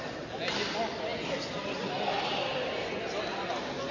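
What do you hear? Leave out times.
Overlapping, unintelligible children's chatter filling a large gymnasium, with a few sharp hits of badminton rackets striking shuttlecocks.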